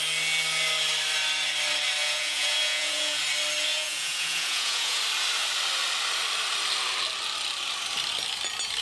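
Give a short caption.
Angle grinder grinding a welded seam on a steel boat hull.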